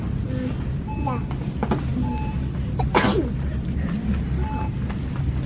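Store background: a steady low hum with faint voices. About three seconds in comes one short, loud burst of breath or voice from someone close by, like a sneeze.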